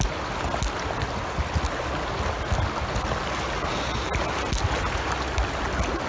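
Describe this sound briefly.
Steady rushing of the Indus river's current.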